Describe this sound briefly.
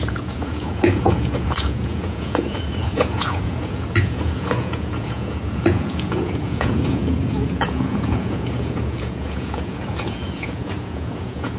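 Close-miked chewing and mouth sounds of someone eating spaghetti, with a metal fork clicking and scraping on a plate and sips from a glass.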